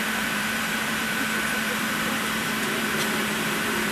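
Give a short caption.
Steady cabin noise inside an Airbus A380 on the ground before takeoff.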